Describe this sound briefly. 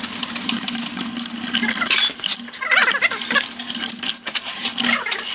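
Hand pallet jack loaded with a small NGF milling machine rolling across a concrete floor.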